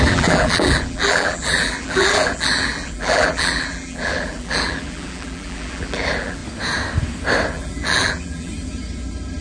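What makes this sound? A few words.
breathing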